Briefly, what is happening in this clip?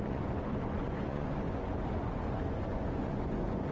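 Airbus AS350 B3 Esquilo helicopter in flight: a steady, loud drone of turbine and rotor with a low hum of engine tones.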